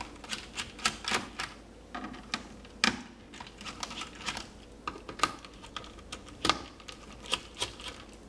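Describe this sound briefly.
A small screwdriver working the screws out of a Toshiba Satellite L645D laptop's bottom case, making irregular runs of light, sharp clicks and ticks.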